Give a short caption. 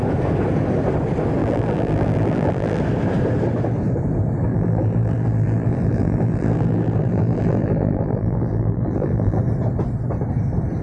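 Moving passenger train heard from on board at an open doorway: the steady rumble of wheels on the rails mixed with rushing air.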